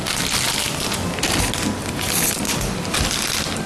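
Crinkling rustle of packaging being handled off-camera while a 20 gauge floral wire is fetched, in several clusters of short strokes.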